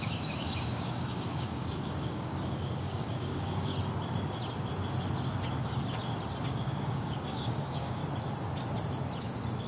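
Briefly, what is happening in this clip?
Park ambience: a steady high-pitched insect drone with small birds chirping and trilling now and then, over a low steady rumble of city traffic.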